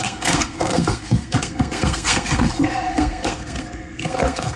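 Cardboard box being opened by hand: the flaps are lifted and a packing sheet pulled out, giving a run of scrapes, rustles and taps, with one sharp tap near the end.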